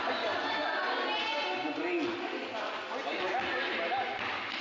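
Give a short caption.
Spectators and players shouting and calling out over one another during a basketball game, with occasional thuds of the ball bouncing on the concrete court.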